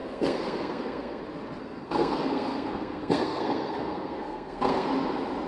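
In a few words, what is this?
tennis ball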